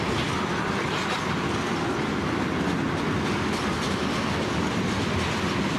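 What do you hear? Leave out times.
Long train of loaded ethanol tank cars rolling past: a steady rumble of steel wheels on rail, with clickety-clack over the rail joints.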